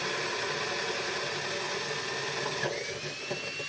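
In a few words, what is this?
power drill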